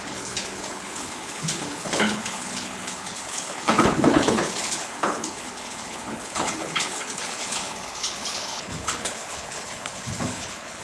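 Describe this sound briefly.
Curling ribbons tied to an electric fan fluttering in its airflow, a steady rapid crackling patter.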